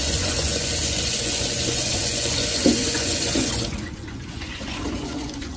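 Kitchen faucet running into a stainless steel sink while raw tilapia fillets are rinsed in a glass dish, with a few soft knocks. The water stops about three and a half seconds in.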